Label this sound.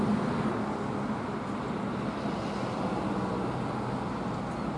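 traffic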